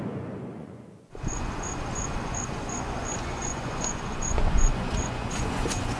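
A soft room-like ambience fades out to a moment of silence, then a cricket chirps at an even pace, about three high chirps a second, over a faint low rumble.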